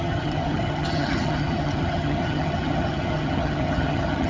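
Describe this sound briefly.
Freight train running with a steady low rumble.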